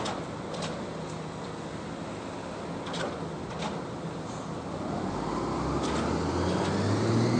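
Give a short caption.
Truck-mounted concrete pumps running steadily.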